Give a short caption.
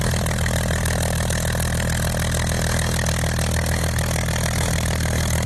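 Rolls-Royce Griffon V12 engine of a Spitfire FR XIV running steadily with the aircraft standing still, a deep even drone.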